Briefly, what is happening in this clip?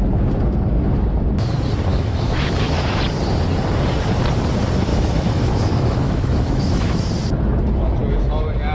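Strong wind buffeting the microphone in a loud, continuous rumble, with sea surf beneath.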